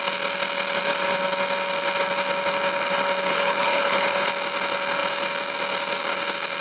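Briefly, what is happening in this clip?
AC TIG welding arc buzzing steadily on aluminium while it runs a weld puddle along the joint between two aluminium tabs.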